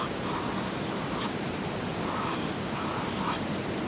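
Pencil scratching on paper in about five short sketching strokes, with two brief clicks, one about a third of the way in and one near the end.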